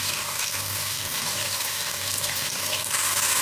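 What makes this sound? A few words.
sizzling food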